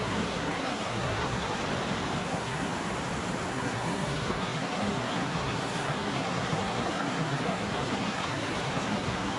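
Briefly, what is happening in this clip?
Mountain stream rushing over rocks and small cascades: a steady wash of moving water.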